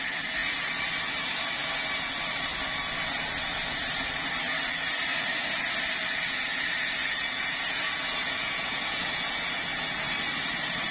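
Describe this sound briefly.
Sawmill headsaw running steadily: a constant machine noise with a steady high whine.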